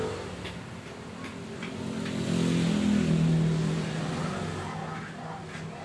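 A motor vehicle's engine passing by, swelling to its loudest about three seconds in and then fading away, with a few faint clicks of wires being handled.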